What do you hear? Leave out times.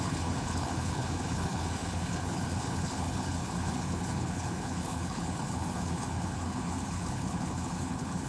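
Kubota DC-95 rice combine harvester's diesel engine running steadily as the machine travels away, its drone fading slightly.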